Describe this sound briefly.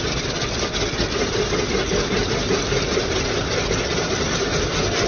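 Automatic car wash heard from inside the car's closed cabin: a steady, dense rush of water spraying against the body and windows, with the wash machinery humming under it.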